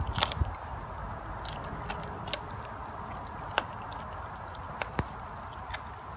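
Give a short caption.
German shepherd biting and chewing at a whole raw chicken: scattered wet clicks.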